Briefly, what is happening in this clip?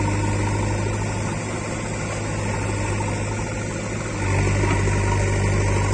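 JCB 3DX backhoe loader's diesel engine running steadily close by while the machine sits stuck in deep mud.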